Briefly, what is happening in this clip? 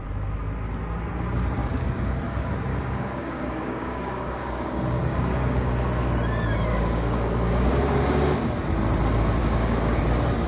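Diesel engines of a JCB 3DX backhoe loader and a Mahindra tractor running.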